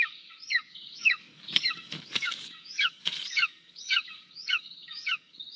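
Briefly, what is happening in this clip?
Golden eaglet giving food-begging calls.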